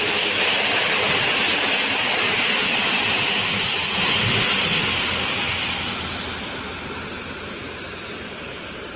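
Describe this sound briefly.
PKP Intercity passenger train running through the station at speed.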